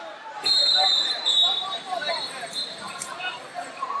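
A referee's whistle gives one shrill blast about half a second in, lasting about a second, the loudest sound here. Underneath is the steady babble of many voices echoing in a large hall, with a few dull thuds.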